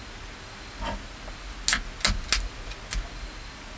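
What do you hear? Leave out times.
Sheet of paper crinkling and rustling as a sausage sandwich is wrapped in it, a long stretch of dense crackle.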